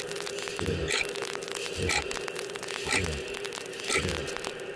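Slow, regular ticking about once a second, each tick paired with a low thump that falls in pitch, over a faint steady tone: a clock-like pulse in a film soundtrack.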